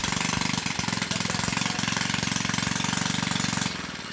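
Small petrol generator engine running loudly with a fast, rattly firing beat, then cutting out about three and a half seconds in and winding down, followed by a sharp click.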